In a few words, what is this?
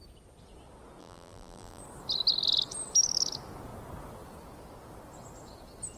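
birds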